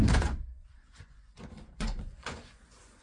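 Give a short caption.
A mobile home's interior doors being handled and opened.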